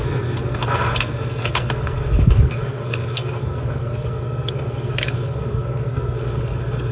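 Hands handling a plastic mount and starting its screw by hand on a nylon vest: scattered faint clicks and rustling, with a soft low thump about two and a half seconds in, over a steady low hum.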